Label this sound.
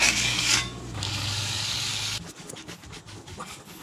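sandpaper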